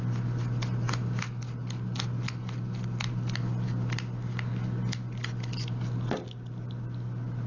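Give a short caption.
Small metal clicks and clinks from an Abus 34/55 padlock being taken apart by hand, its brass core pulled from the steel body.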